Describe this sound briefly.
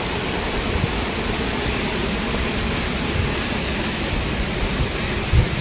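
Steady rushing roar of a waterfall.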